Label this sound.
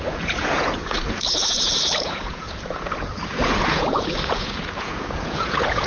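fly reel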